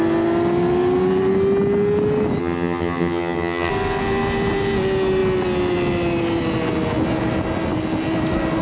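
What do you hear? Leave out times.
Yamaha R6's inline-four engine at high revs, its pitch rising and falling as the throttle is worked through the bends.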